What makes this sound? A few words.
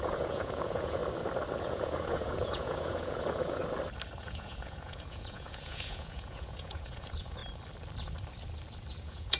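simmering food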